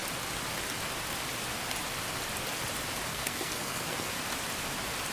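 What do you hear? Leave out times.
Steady rain, an even hiss with faint scattered drop ticks, playing as the masking sound of a subliminal audio track.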